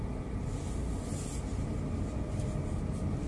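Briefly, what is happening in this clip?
Car driving: a steady low rumble of engine and road noise, with faint engine tones slowly rising and falling.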